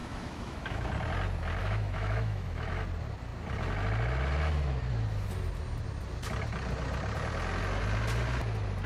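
Mahindra jeep engine revving up and falling back in several surges as it pulls the loaded jeep up a rutted, muddy off-road track.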